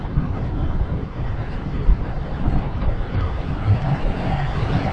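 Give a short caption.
City street ambience with light traffic, the low end filled by fluttering wind rumble on the microphone.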